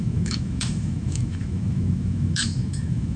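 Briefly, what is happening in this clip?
Light metallic clicks and clinks, scattered and irregular, as the steel gears and washers of a five-speed motorcycle gearbox are handled and slid along its splined countershaft.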